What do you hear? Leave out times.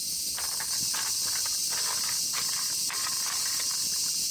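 Steady, high-pitched hiss of a summer insect chorus, with occasional short crackles and clicks from the campfire.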